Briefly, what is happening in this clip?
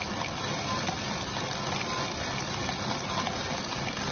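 3 kg Mill City coffee roaster running with 1 kg of green coffee beans tumbling in its rotating drum: a steady, dense rattle of beans.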